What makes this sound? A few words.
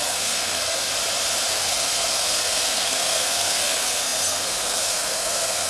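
steam locomotive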